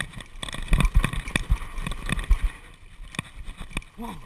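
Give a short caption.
Mountain bike riding down a rough dirt singletrack: the tyres run over the dirt and the bike rattles and knocks over bumps.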